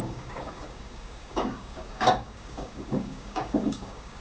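Scattered light clicks and knocks, several separate ones spread over a few seconds, from tools and wiring being handled.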